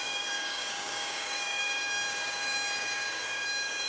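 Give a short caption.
Regenerative blower with a finned cast-aluminium housing running: a steady high whine of several tones over a rushing air noise.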